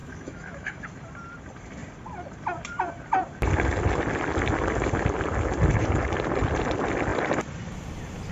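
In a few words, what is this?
chicken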